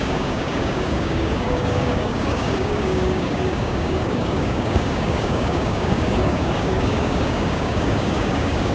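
Sea surf washing on a beach: a steady, even rush with wind.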